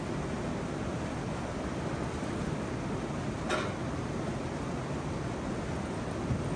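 Steady rush of river water pouring through the wooden needles of a needle dam, with one sharp knock about three and a half seconds in as a needle is handled on the walkway.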